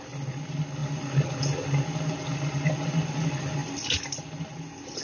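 Bathroom tap running into the sink, with a couple of brief splashes near the end.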